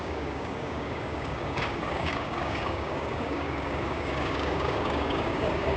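Class 37 diesel locomotive's English Electric V12 engine working as the locomotive approaches, its sound growing steadily louder. A couple of sharp clicks come about two seconds in.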